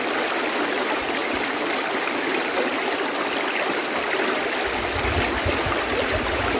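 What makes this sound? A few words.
stream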